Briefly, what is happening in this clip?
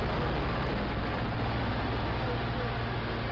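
MBTA diesel commuter train moving along the platform.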